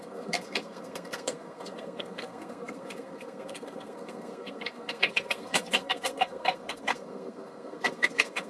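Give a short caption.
Scissors cutting corrugated cardboard: runs of crisp snips and crunches, coming in several bursts with short pauses between.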